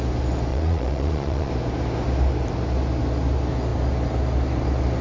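A tugboat's diesel engine running steadily, a deep, even rumble heard from on board.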